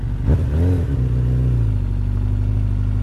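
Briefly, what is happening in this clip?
Motorcycle engine starting and pulling away, its pitch climbing through the gears with short drops at each gear change.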